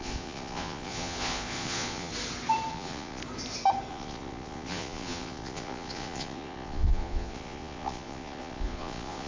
Soundscapes > Nature
Atmos Self-Service Checkout Coles Australia
Atmos Self Service Checkout Coles Australia Zoom H1n
Atmos, Australia, Checkout, Coles, Supermarket